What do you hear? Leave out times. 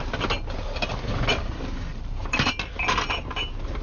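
Plastic garbage bags rustling and loose trash clattering as bags are shifted around inside a dumpster, with irregular knocks and clinks throughout.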